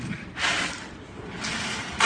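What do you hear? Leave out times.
Coffee beans pouring from a color sorting machine's outlet chutes and rattling into plastic bins: a dense crackle of many small hits.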